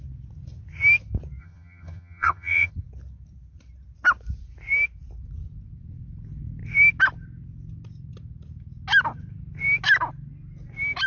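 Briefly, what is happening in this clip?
Grey francolin calling.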